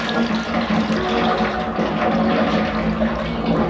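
Watery liquid pouring in a steady stream from a tilted aluminium saucepan into a steel bowl.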